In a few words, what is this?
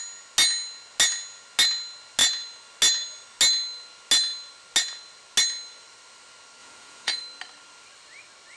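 hammer on anvil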